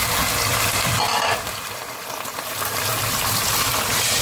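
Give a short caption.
Raw chicken pieces sizzling in hot oil in an enamel pot as they are stirred with a silicone spatula.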